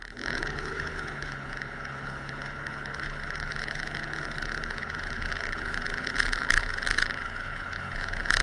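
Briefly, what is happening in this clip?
Cummins straight-six turbo-diesel of a Dodge Ram 2500 running as the pickup drives with its snow plow.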